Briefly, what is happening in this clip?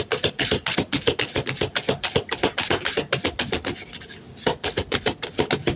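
A deck of tarot cards being shuffled by hand.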